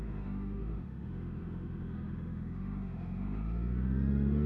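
Sport motorcycle's engine running steadily through a turn, then revving up as it accelerates, the pitch climbing over the last second or two. It is picked up by an external microphone inside the rider's helmet.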